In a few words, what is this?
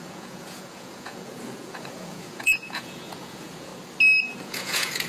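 alarm panel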